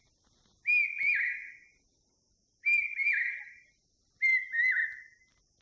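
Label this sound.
whistled call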